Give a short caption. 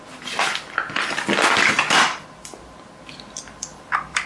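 Small precision screwdriver undoing the screws on the underside of a plastic radio-controlled toy car.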